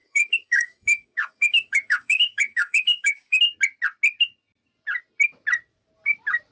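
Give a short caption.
Yellow-vented bulbul (trucukan) singing.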